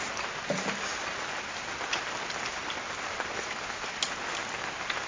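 Steady rain falling, an even hiss with scattered sharp taps of single drops.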